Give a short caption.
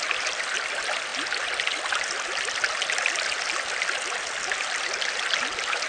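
Aquarium bubbling: a steady, dense stream of many small bubbles popping and trickling, without pauses or changes.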